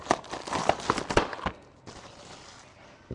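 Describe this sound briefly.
Trading-card packaging being torn open and crinkled.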